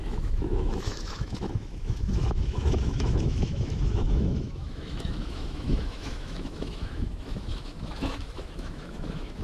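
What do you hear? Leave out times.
Mountain bike riding over dry, rocky dirt singletrack, heard through a GoPro's microphone: wind buffets the mic, tyres crunch on dirt, and the bike clatters and knocks over bumps.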